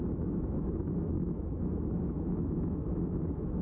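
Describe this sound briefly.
Wind buffeting a handlebar-mounted camera's microphone, mixed with tyre and road noise from a road bike riding at speed: a loud, steady low rumble.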